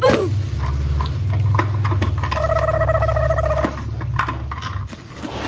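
Paper being torn and crumpled by hand in short crackling rips, over a steady low hum; a short held tone sounds about two and a half seconds in.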